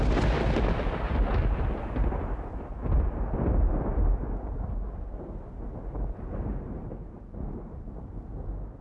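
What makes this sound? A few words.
thunderstorm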